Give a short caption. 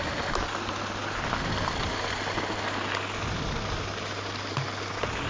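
Water pouring over the edge of a concrete tank and splashing onto rocks in a steady rush, with the Honda Africa Twin's parallel-twin engine idling low underneath. A few small clicks sound through it.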